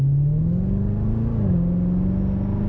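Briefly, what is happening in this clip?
A 2014 Corvette C7 Stingray's 6.2-litre LT1 V8 heard from inside the cabin, running steadily at low road speed.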